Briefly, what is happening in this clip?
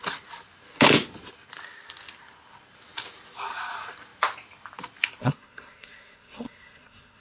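Hand-stitching leather: needles pushed through stitch holes and thread drawn through, heard as scattered faint clicks and creaks.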